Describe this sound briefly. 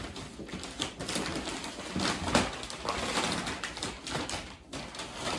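Brown kraft wrapping paper being torn and crumpled off a large cardboard box: a continuous run of paper crackles and rips.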